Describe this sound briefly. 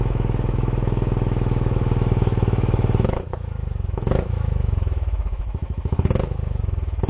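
Royal Enfield Classic 350 BS6's single-cylinder engine running through an aftermarket long-barrel short-bottle silencer.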